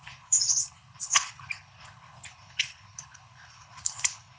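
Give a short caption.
Short, high-pitched animal chirps and squeaks, about half a dozen scattered through, some dipping slightly in pitch, with faint soft clicks between them.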